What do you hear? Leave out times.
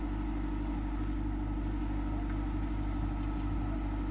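An engine running steadily at idle: a loud, even hum that holds the same pitch and level throughout.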